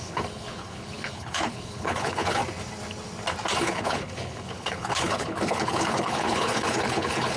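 Electric sewing machine stitching heavy sailcloth for a jib patch: a few separate clicks and knocks as the handwheel is turned by hand, then the machine running steadily from about five and a half seconds in.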